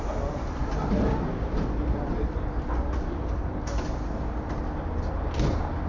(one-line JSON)
{"title": "Innsbrucker Platz, Berlin, Deutschland - Innsbrucker platz S-Bahn Station", "date": "2012-06-27 15:37:00", "description": "For my multi-channel work \"Ringspiel\", a sound piece about the Ringbahn in Berlin in 2012, I recorded all Ringbahn stations with a Soundfield Mic. What you hear is the station innsbruckerplatz in the afternoon in June 2012.", "latitude": "52.48", "longitude": "13.34", "altitude": "39", "timezone": "Europe/Berlin"}